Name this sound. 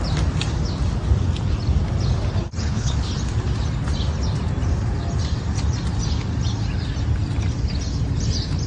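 bird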